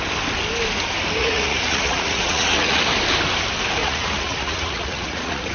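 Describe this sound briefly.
Black Sea water washing against the shoreline rocks, a steady rush with a low rumble underneath.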